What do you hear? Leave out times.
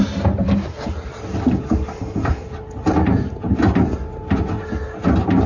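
Hands working a radio speaker's cable and fittings against the jeep's metal body: irregular knocks and clunks.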